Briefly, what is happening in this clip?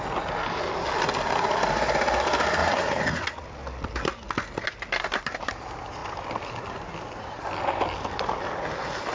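Skateboard urethane wheels rolling over concrete, with sharp pops and clacks of the board's tail and wood hitting the ground during tricks.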